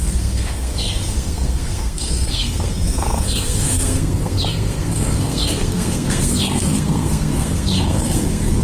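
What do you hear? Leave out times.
Domestic cat purring steadily.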